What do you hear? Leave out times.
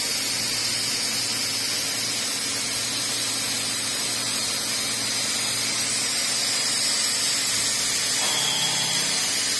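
Fadal VMC 6030 CNC vertical machining center running with its spindle turning: a steady machine hum and hiss.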